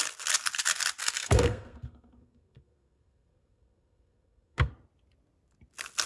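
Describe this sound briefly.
MoYu RS3 M 2020 speedcube being turned at speed.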